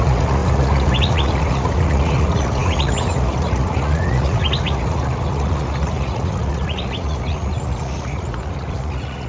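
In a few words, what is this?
stream and birds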